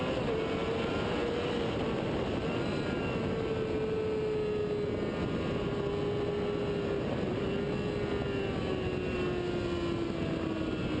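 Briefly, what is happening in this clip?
Motorcycle engine running hard on a race track, its note climbing and falling as the rider works the throttle through the corners. Heavy wind rush on the bike-mounted camera's microphone.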